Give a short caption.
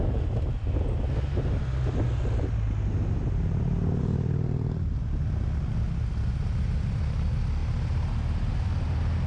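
Heavy wind rush on the camera microphone of a kick scooter running fast downhill, mixed with the engines of motorcycles riding just ahead.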